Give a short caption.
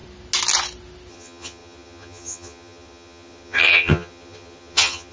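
Quail eggs being cracked open one after another over a stainless steel bowl.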